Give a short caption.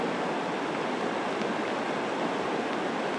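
Muddy floodwater rushing in a steady, loud torrent, carrying debris from a landslide flood.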